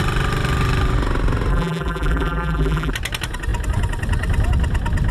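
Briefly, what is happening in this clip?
Kubota ZT140 single-cylinder diesel engine of a two-wheel walking tractor running steadily with a knocking clatter as it drives the spinning wheels through deep mud.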